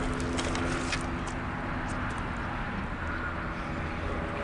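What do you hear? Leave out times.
Steady low engine drone in the distance.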